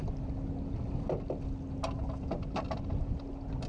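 Wind buffeting the microphone in a steady low rumble over a faint steady hum, with several sharp knocks and splashes as a landing net is worked in the water against an aluminium boat's side.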